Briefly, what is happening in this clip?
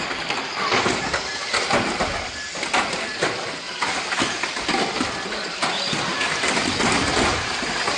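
Pack of small electric radio-controlled banger cars racing: motors whining and ABS plastic bodies clattering and knocking as they barge into each other and the track barriers, with frequent sharp knocks throughout.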